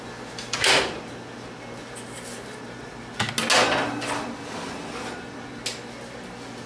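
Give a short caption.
Door of a countertop electric oven and a metal tube cake pan being handled.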